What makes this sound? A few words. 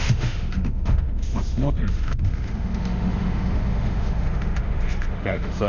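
engine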